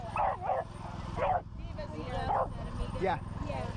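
A beagle barking and yelping in a series of about six short, excited calls while it waits to chase the lure.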